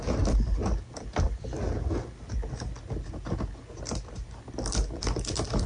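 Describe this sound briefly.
Hands working at a doll's box packaging to get it open.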